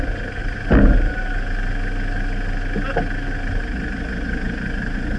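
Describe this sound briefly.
Vehicle engine idling steadily.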